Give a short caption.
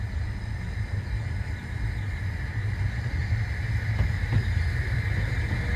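Narrow-gauge steam locomotive drawing its train nearer: a steady low rumble under a steady hiss, both growing slowly louder.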